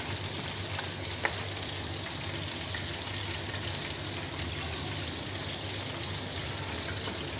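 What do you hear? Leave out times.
Steady sizzle of hot cooking oil frying.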